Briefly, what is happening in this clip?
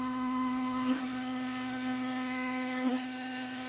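PrintNC CNC router spindle running steadily while an 8 mm three-flute end mill takes finishing passes along the walls of a 6061 aluminium pocket, giving a ringing, multi-pitched cutting tone on top of the spindle whine.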